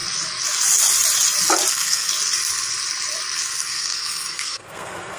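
Chopped tomato sizzling in hot mustard oil and ghee with fried onion masala in a kadhai, stirred with a spatula. The sizzle drops sharply about four and a half seconds in.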